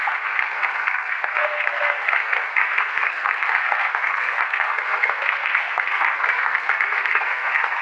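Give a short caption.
Audience applauding.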